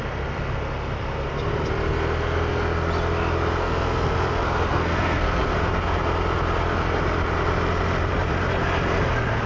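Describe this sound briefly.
Motor scooter engine running steadily while ridden.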